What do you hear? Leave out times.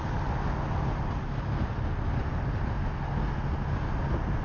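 Honda Rebel 500 motorcycle's parallel-twin engine running at a steady cruise, under heavy wind and road noise.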